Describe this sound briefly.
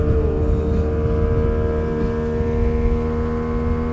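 Evinrude 90 E-TEC two-stroke outboard running at speed, pushing the boat across the lake: a steady drone whose pitch creeps slightly upward.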